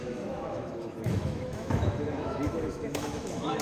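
A few sharp, echoing knocks of badminton rackets hitting the shuttlecock as a doubles rally gets going, over the chatter of voices in a large sports hall.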